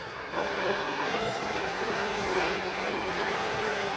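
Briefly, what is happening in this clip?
Milling machine running a 7/16-inch end mill through a metal plate, a steady cutting noise over a steady hum.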